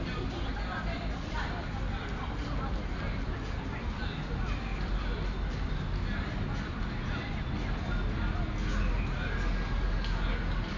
朝陽森林公園, Taoyuan Dist. - in the Park
in the Park, traffic sound, birds sound, Many elderly people are doing aerobics
27 July 2017, 05:54